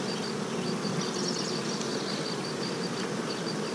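Honey bees buzzing steadily over an open hive box, a low, even hum.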